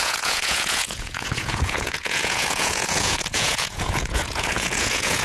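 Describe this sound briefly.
Velcro hook-and-loop circles, orange hook side and red loop side, being peeled apart close to the microphone: a crunchy ripping rasp, repeated many times as they are pulled apart and pressed back together, with short pauses between pulls.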